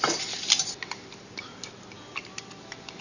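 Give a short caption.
Wire whisk stirring spices and olive oil in a glass mixing bowl, its wires clicking quickly and unevenly against the glass.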